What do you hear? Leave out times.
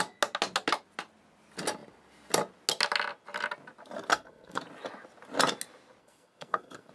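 Small plastic monster truck toys being pushed and handled on a wooden tabletop: irregular plastic clicks, clacks and short rattles from the toys' wheels and bodies.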